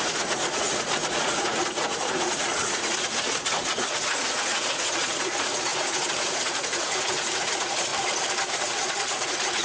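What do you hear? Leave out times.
Simex TFC 400 drum cutter head on an excavator milling tuff rock: a loud, steady grinding clatter of its pick teeth cutting stone.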